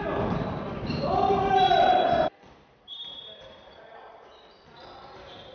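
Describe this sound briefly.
Court sound of an indoor basketball game in an echoing sports hall: players shouting and calling out, a basketball bouncing on the hardwood, and short high sneaker squeaks.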